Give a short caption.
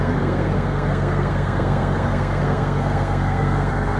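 Model freight train running steadily along the layout's track: a continuous rolling rumble of the cars' wheels on the rails over a low, constant hum.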